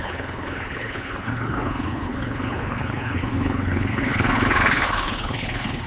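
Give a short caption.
Street traffic.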